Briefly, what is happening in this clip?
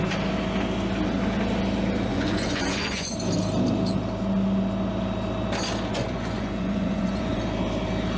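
Kenworth rollback tow truck's diesel engine running steadily while its Vulcan bed's hydraulics tilt the bed and winch a pickup aboard, a constant hum with a whine on top. A few short metallic knocks now and then.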